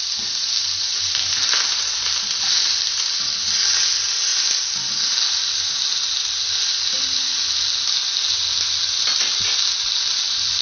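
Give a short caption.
Saikoro beef cubes sizzling in a smoking-hot cast iron pan.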